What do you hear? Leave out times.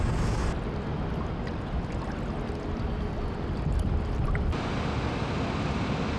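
Open dock water lapping and churning against a low, steady rumble, with no clear engine note.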